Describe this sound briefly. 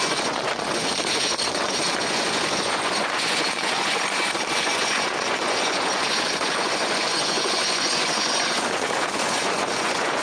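Mil Mi-2 twin-turbine helicopter hovering and manoeuvring low overhead, its rotor and turbines very loud and steady throughout.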